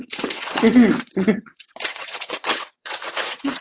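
Plastic snack packaging crinkling and rustling as packets are handled and pulled from the box, with voices talking in the first part.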